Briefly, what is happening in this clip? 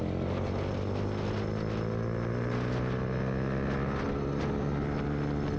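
Yamaha MT-15's single-cylinder engine running through an aftermarket Akrapovic exhaust with its dB killer removed, heard from the bike under way.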